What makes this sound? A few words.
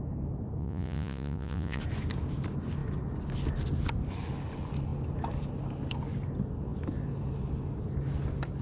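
hum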